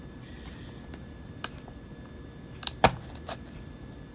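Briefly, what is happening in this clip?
Utility knife slitting the clear tape seals on a small cardboard box: a few sharp clicks and snaps.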